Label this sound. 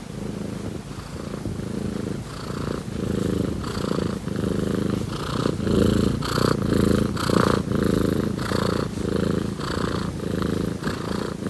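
cat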